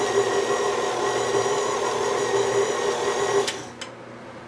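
KitchenAid Classic tilt-head stand mixer running steadily, its flat beater shredding cooked chicken in the steel bowl. The motor stops about three and a half seconds in, followed by a light click.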